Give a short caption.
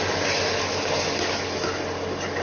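A spatula stirring and scraping thick radish halwa around an aluminium kadai, steady throughout with a soft sizzle as the mixture is cooked down until it thickens, and an occasional light click of the spatula on the pan.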